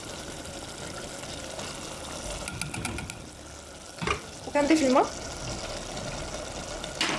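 Chicken and spices sizzling steadily in an aluminium pot as chopped onion is tipped in. A short knock comes about halfway, and then water is poured into the pot.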